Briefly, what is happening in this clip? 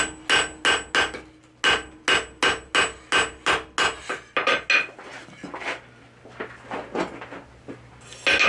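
Blacksmith's hand hammer striking a red-hot steel bar on an anvil, forging it to shape.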